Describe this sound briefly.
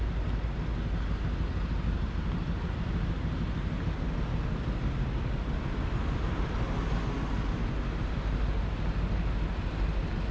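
Steady low rumble of city background noise.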